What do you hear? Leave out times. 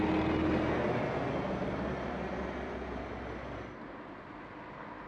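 Road traffic crossing a railway level crossing.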